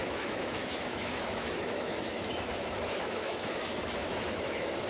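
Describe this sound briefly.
Wagons of a freight train rolling past close by: a steady rolling noise of steel wheels on the rails, with clatter over the rail joints.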